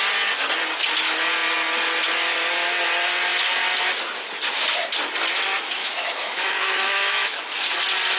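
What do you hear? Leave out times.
Subaru Impreza WRX STI N12b rally car's turbocharged flat-four engine, heard from inside the cabin, pulling away hard from a standstill and accelerating through the gears. Its pitch climbs and drops back with each upshift.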